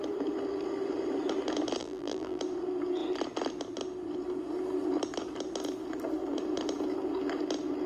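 Riding noise from a bike-lane ride video played back on a screen and picked up through its speaker: a steady rumble with frequent sharp clicks and rattles.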